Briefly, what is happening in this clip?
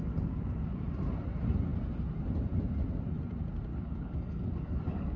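Local electric train running between stations, heard from inside the front car: a steady rumble of wheels on rail with irregular clacks over the rail joints.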